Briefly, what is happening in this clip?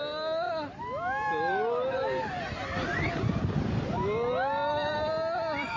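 Riders on the Seven Dwarfs Mine Train roller coaster screaming and whooping in long rising-and-falling cries, several voices overlapping.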